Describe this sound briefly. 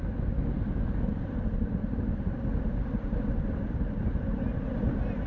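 Steady wind rushing over a bicycle-mounted camera's microphone at racing speed, about 29 mph, mixed with road and tyre noise, continuous and loud throughout.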